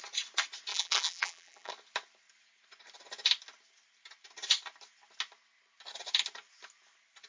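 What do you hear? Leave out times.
A chef's knife cutting and peeling a pear on a bamboo cutting board: irregular slicing and scraping strokes through the fruit, with the blade tapping the board.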